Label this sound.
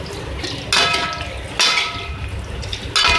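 frying pan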